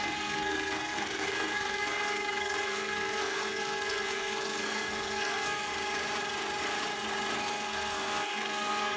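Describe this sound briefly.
Rack step-beam roll forming line running.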